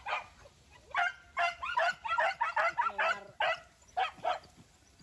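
Hunting dogs yelping in a rapid, excited run of short, high cries that fall in pitch, about three a second, thinning to a few single yelps near the end: dogs giving voice in pursuit of a civet.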